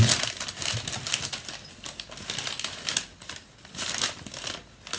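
A thin grey garment bag rustling and crinkling as it is handled and unfolded, irregular, with a few sharper crinkles.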